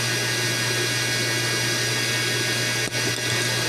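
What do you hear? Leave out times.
Steady hum of running electric pump motors: a deep constant drone with several thin steady whining tones above it.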